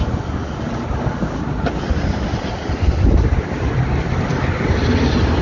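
Wind buffeting the microphone, a low rumble that swells in a stronger gust about halfway through.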